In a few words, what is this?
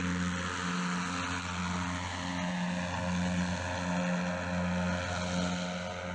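paramotor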